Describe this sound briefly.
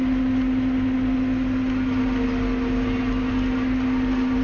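Forage harvester running steadily while cutting and chopping standing maize for silage, heard from inside the cab: a loud, even machine drone with a strong steady hum.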